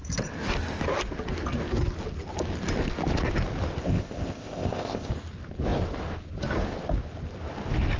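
Handling noises in a fishing boat: rustling and irregular knocks as a northern pike is lifted out of a landing net and laid on a measuring board on the deck. The loudest knocks come about three and a half seconds in.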